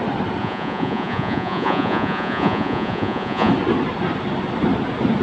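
A train headed by a WAP-7 electric locomotive rolls slowly into the station with a steady rumble. There are a couple of short clanks, about one and a half and three and a half seconds in.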